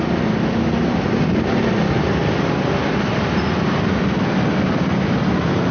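Diesel locomotive engine running steadily as it slowly shunts a rake of passenger coaches. The low engine hum shifts in pitch briefly about one and a half seconds in.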